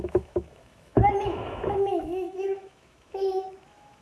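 A few small clicks as two people drink, then a drawn-out, wavering closed-mouth 'mmm' from a woman reacting to the taste of the drink, with a second short one near the end.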